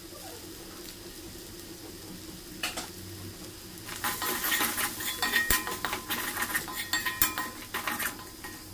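Steel spoon stirring fried legumes in a steel kadai: one knock about two and a half seconds in, then a run of clinks and scrapes of spoon against pan for about four seconds, over a faint steady sizzle.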